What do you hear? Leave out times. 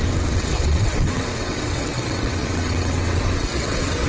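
A few short, high children's calls while they play on a snowbank.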